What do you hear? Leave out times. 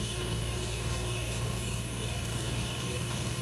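Borewell drilling rig running at full work: its diesel engine drones steadily.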